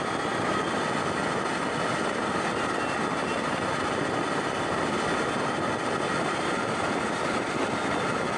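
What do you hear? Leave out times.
Steady in-flight jet aircraft noise: an even rush of engine and air with several steady high whining tones on top, unchanging throughout.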